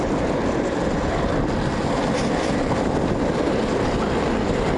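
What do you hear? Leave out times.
Longboard's urethane wheels rolling over coarse asphalt.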